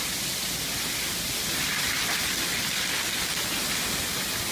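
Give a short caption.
Water spray in a Hanna-Sherman car wash tunnel hitting a car and the bay around it: a steady, rain-like hiss.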